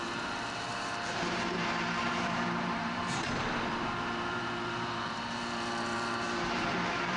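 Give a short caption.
2500-ton hot forging hydraulic press at work on a glowing billet.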